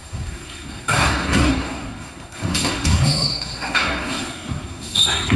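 Halberds knocking and scraping against each other, with short metallic clinks of the steel heads that ring briefly, about three seconds in and again near the end. Feet shuffle on the hall floor, and a heavy thud just after the second clink is the loudest sound.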